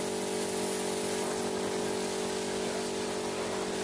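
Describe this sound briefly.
Pressure washer running steadily: a constant motor and pump hum under the hiss of the water spray.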